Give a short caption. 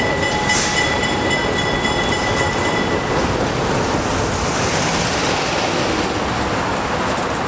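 Diesel switcher locomotive rumbling past at close range at walking pace.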